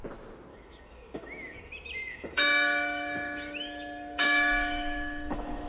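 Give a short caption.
A church bell ringing.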